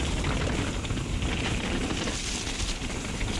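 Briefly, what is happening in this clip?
Mountain bike descending a wet, muddy dirt trail, heard from a chest-mounted camera.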